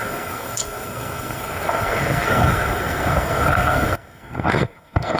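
Steady wind and sea noise on the microphone, with a short louder burst a little before the end; the sound twice drops out almost completely near the end.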